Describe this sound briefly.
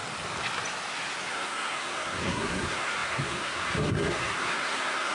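Wind buffeting the microphone in irregular low gusts.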